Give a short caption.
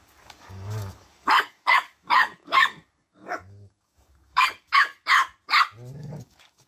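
Puppies playing rough with an adult dog: short growls.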